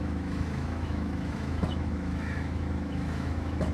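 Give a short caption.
A steady low mechanical hum, like an engine running, with a couple of faint clicks.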